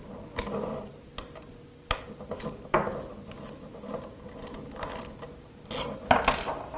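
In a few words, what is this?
metal parts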